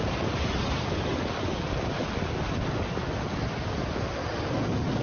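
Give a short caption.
Steady rush of sea surf and wind on a beach, with wind noise on the microphone.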